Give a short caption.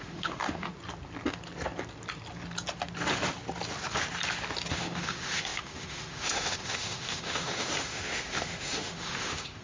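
Close-miked eating sounds from two people eating crispy pata (deep-fried pork knuckle).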